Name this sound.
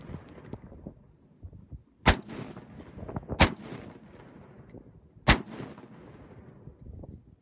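rifle gunshot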